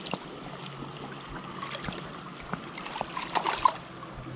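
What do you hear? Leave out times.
Shallow stream water running and trickling over a gravel bed.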